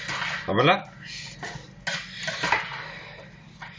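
A slotted spoon stirring milk-soaked bread cubes and diced onion in a bowl, with repeated scraping and knocking of the spoon against the bowl.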